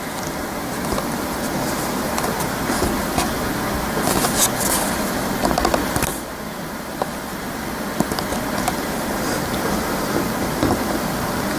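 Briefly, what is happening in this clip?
Steady low room noise with a few sharp clicks and light knocks.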